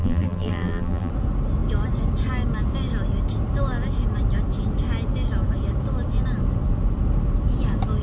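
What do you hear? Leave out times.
Steady road and engine rumble inside a car cabin at freeway speed, with a person's voice talking intermittently over it.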